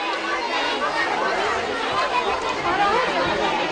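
Several people talking over one another: overlapping chatter with no single clear voice.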